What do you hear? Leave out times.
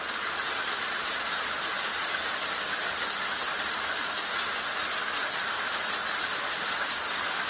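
Paper-converting machines running at speed, folding white paper into stacks: a steady, loud mechanical clatter of rollers and folding gear over a constant hiss.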